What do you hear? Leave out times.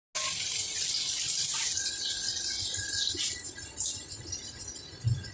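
Sliced onions sizzling in hot oil in a pan.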